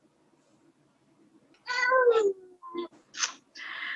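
A domestic cat meowing once about two seconds in, a single call falling in pitch, followed by a few short faint noises.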